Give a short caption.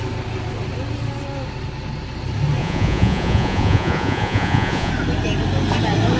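Toyota Hilux D-4D diesel pickup engine running at idle.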